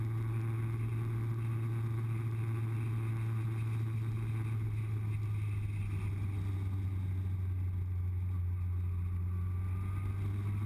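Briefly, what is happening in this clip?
Yamaha R1 motorcycle engine running at low, steady revs while cruising.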